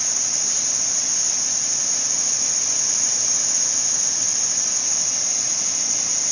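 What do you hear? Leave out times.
A 50-tonne truck crane's engine runs steadily with a faint low hum, under a loud, steady, high-pitched hiss.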